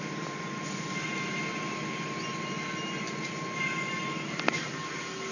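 Automatic car wash tunnel machinery running: a steady mechanical rumble and spray hiss with a faint steady whine. A few sharp knocks come near the end.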